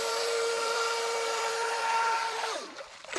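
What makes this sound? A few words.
RC boat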